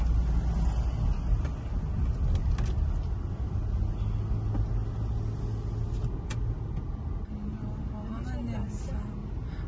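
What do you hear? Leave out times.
Car engine and tyre rumble heard from inside the cabin while driving along a city street, a steady low drone with small swells in loudness.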